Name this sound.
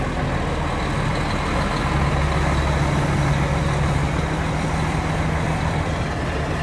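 truck engine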